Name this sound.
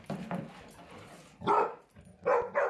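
dog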